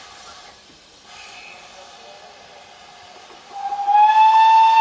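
A steam locomotive hauls its train of carriages away, with a steady rolling and hissing noise. About three and a half seconds in it gives one long whistle blast that rises slightly in pitch as it opens and cuts off sharply.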